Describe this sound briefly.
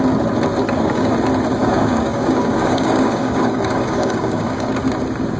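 Steady rain falling during a thunderstorm.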